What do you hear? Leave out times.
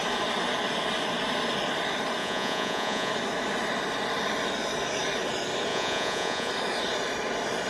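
Handheld gas torch flame burning steadily as it heats a crucible of sterling silver scrap to melt it.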